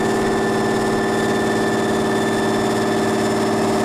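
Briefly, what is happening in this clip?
Tatra 815 8x8 truck's diesel engine held at steady, raised revs, a constant loud drone with a whine above it, as the truck works slowly through deep mud.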